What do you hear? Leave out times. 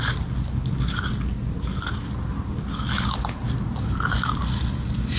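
Leopard tortoise (pardalis babcocki) biting and chewing its food.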